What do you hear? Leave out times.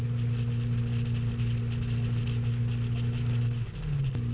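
Ski boat engine running steadily at towing speed, a constant hum with water and air rushing past.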